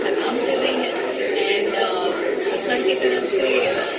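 Chatter: several people talking at once, with no one voice standing out clearly.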